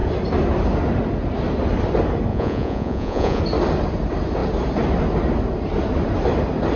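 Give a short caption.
New York City subway train running on the BMT Fourth Avenue Line, its wheels clattering steadily over rail joints with a few short wheel squeals.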